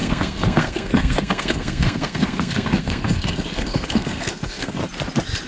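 A horse's hooves clip-clopping at a walk on a dry dirt and rock trail, heard from the saddle as a run of irregular knocks.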